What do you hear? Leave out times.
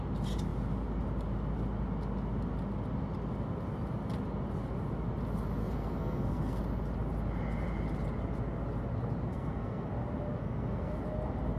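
Cabin of a Hokuriku Shinkansen train pulling out of a station: a steady low rumble.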